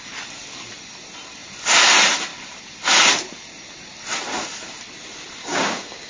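Bundled-straw hand broom sweeping a rug: about six short brushing swishes, the two loudest about two and three seconds in, then lighter strokes toward the end.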